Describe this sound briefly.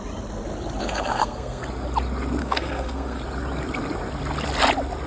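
Water sloshing and splashing around a rubber-mesh landing net as a carp is netted in shallow water, with a few sharper splashes and a low rumble underneath.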